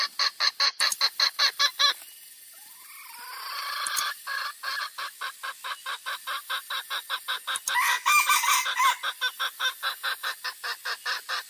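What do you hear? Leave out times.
Junglefowl lure calls.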